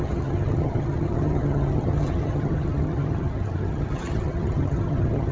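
Steady, loud low rumble in the cockpit of an Airbus A330 rolling along the runway: engine noise mixed with the rumble of the wheels.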